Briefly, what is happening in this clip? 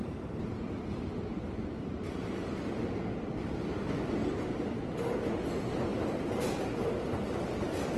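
New York City subway train running through an underground station.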